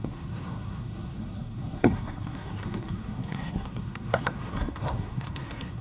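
Handling and movement noise on a phone microphone: a steady low rumble with a few scattered light clicks and taps, the sharpest about two seconds in.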